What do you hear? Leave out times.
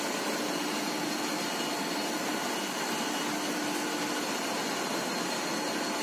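Hot steel rolling mill running: steady, loud machinery noise from the roll stands and their drives as red-hot bar is rolled, with a hum that comes and goes and a faint high whine.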